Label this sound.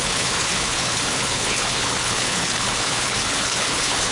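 rain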